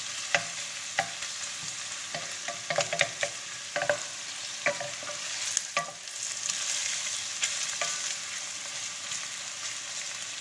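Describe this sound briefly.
Beef cubes and chopped onions sizzling as they sauté in oil in a stainless steel pan, while a wooden spoon stirs them, scraping and knocking against the pan.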